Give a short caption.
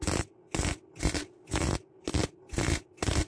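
MIG welder arc crackling on a steel chassis rail: two sharp knocks.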